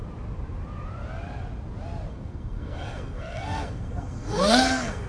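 Racing quadcopter's motors whining, the pitch swinging up and down with the throttle, growing louder and passing close about four and a half seconds in.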